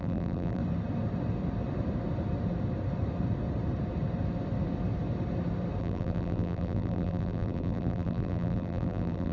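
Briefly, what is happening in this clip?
Airbus A320-216 cabin noise over the wing during takeoff and initial climb: its CFM56-5B turbofans are running at high power, heard as a steady low rush with a faint constant whine over it.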